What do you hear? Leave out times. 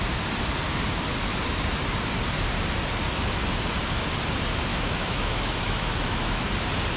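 Muddy, rain-swollen river rushing steadily below the rock cliffs: a loud, even wash of water noise with no breaks.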